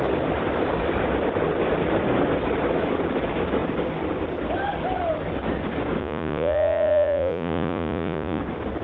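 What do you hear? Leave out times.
Steady hiss of the open audio feed from the New Shepard crew capsule, with faint crew voices.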